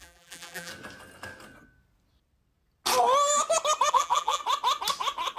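A loud, high-pitched giggling laugh starts abruptly about three seconds in, in quick rhythmic pulses. Before it there is only faint noise with a short tone that fades out.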